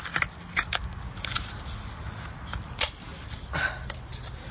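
Tomahawk head being pushed into its snug molded plastic sheath and the sheath's snap closure fastened: a run of sharp plastic clicks and rattles in the first second and a half, then one loud single snap about three seconds in, followed by a few softer clicks.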